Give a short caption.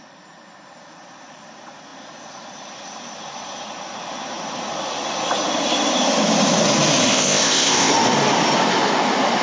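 An East Coast InterCity 225 electric express passes at speed, loud and steady.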